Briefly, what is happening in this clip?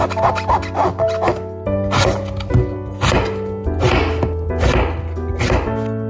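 A chef's knife cutting an eggplant on a wooden cutting board.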